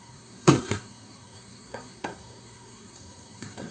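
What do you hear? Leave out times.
Gloved hands scooping crushed red grapes out of a plastic basin and tipping them into a glass carboy through a plastic funnel: intermittent knocks and scrapes of the plastic bowl and wet handling of the grape mash.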